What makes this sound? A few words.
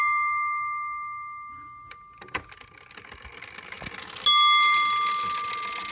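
glass bell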